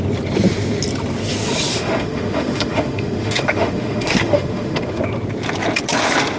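Steady low hum inside a car's cabin, with scattered short clicks and rustles of a paper drink cup, straw and food packaging being handled.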